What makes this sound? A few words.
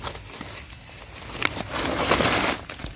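dry leaves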